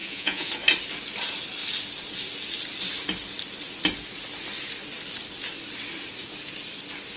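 Egg frying in a pan with a faint steady sizzle, and a few light clicks and scrapes as the slice of bread holding it is pressed and shifted in the pan.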